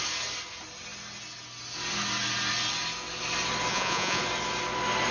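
Table saw running and cutting through 2x10 lumber: the blade makes a steady hiss through the wood over a constant whine.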